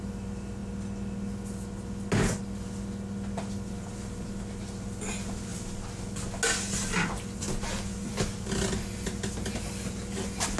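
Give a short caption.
Kitchen clatter of dishes and utensils.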